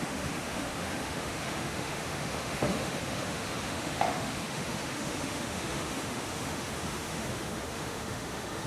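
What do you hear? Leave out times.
Waterfall pouring into a rock pool: a steady, dense rush of falling water.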